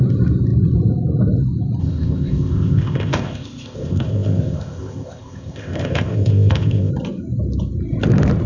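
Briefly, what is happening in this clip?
Car driving, heard from inside the cabin: a steady low rumble of engine and tyres on a rough road, with a few short knocks and thumps.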